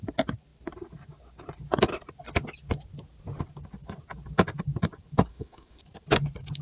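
Fingers handling a glossy cardboard headphone box and working open its end flap: an irregular run of small scratches, taps and crinkles.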